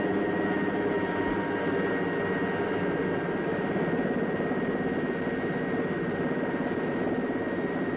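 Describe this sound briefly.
A loud, steady mechanical drone like heavy engines running, with a thin high whine held throughout.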